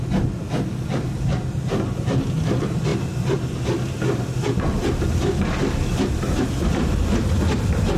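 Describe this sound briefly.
Steam locomotive working, its exhaust beating in a steady rhythm over a hiss of steam, growing steadily louder.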